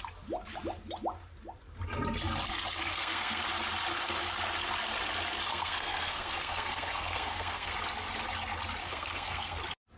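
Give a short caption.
Two toilets flushed one after the other.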